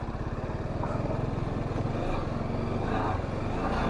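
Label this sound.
motorcycle engine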